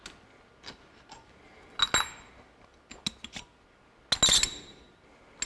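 Small loose steel parts clinking and clanking as they are handled and set down on top of a diesel engine's cylinder head. There is a scatter of light clicks, a sharper clink about one and a half seconds in, and the loudest clank, with a short metallic ring, about four seconds in.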